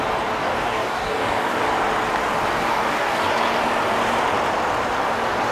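Steady road traffic: cars, a taxi and city buses passing close by, with an even rushing noise and no break.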